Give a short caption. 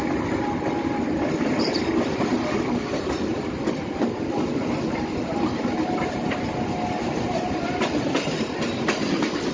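Passenger train running at speed, a steady rumble with the wheels clattering over rail joints and junction points. Heard at an open carriage door.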